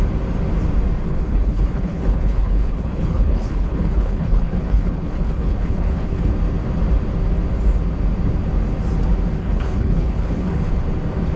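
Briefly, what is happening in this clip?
Cabin noise of an Airbus A319 taxiing: a steady low rumble with a hum of several even tones from the jet engines, and a few faint clicks.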